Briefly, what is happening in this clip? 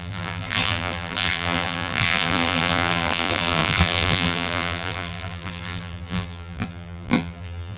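Wood being chopped with a blade.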